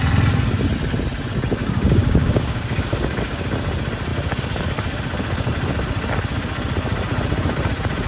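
Steady low rumble of a running vehicle, with a rough, fluttering texture and no clear change.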